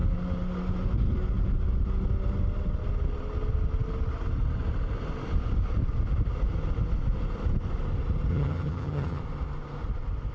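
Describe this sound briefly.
BMW G650 Xcountry single-cylinder motorcycle under way, with engine, tyre and wind rush on the microphone.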